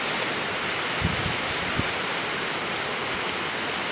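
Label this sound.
wind and rain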